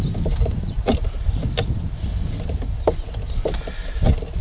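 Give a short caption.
Scattered light clicks and ticks of fingers and small parts as a ball link is worked loose on a servo push rod, over a steady low rumble.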